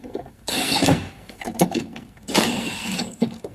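Plastic door parts scraping and clicking against the steel inner door of a VW Passat B5 as they are fitted back in: a few short bursts of handling noise, with a sharp click about half a second in.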